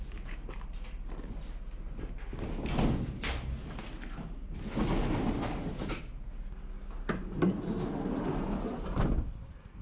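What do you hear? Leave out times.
A metal clothes dryer being dragged, scraped and lifted into a cargo van, with repeated knocks and thumps of its sheet-metal body against the van, over a steady low hum.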